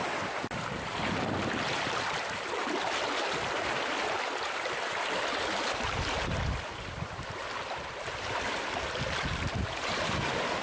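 Small lake waves lapping and washing over a rocky, pebbly shore, swelling and easing every second or two, with wind buffeting the microphone about six seconds in.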